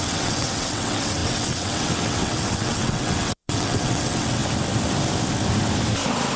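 Steady engine and road noise from vehicles driving fast along a gravel road, a riding lawn mower among them. The sound cuts out for a split second about three and a half seconds in.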